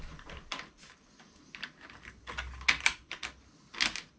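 Light, irregular clicks and taps of an HO-scale model locomotive being set onto the track by hand, its wheels and plastic body knocking on the rails as it is lined up. The loudest clicks come about three and four seconds in.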